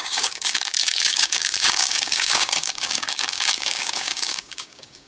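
A hockey card pack's foil wrapper being torn open and crinkled by hand: a dense crackle of many sharp crinkles that goes on for about four and a half seconds and then stops, leaving only a few faint clicks.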